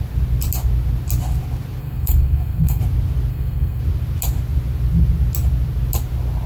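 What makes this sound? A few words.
computer clicks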